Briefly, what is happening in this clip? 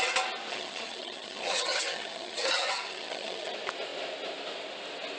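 Pieces of a 16-gauge sheet-steel gas tank scraping and clattering on a workbench as they are handled, in three short loud bursts, over a steady background hiss.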